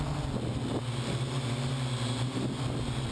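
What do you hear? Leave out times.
Parrot AR.Drone quadcopter's electric motors and propellers running in flight, heard up close from the onboard camera: a steady buzzing hum whose pitch shifts slightly as the drone manoeuvres, with a couple of brief rushes of air noise.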